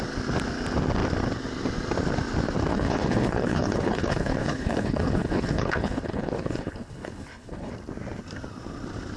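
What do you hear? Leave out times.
Motorcycle engine running under way with wind rushing over the microphone.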